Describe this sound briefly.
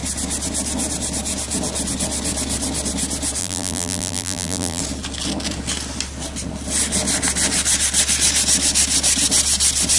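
Sandpaper rubbing quickly back and forth by hand over a carved Japanese red oak (akagashi) shift knob.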